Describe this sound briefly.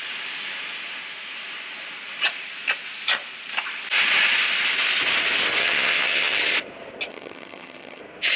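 Hand-held plasma cutter cutting through steel plate: a steady loud hiss.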